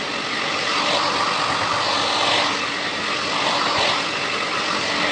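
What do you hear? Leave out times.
Handheld hair dryer blowing steadily, a loud even rush of air with a faint hum, its level swelling and dipping slightly.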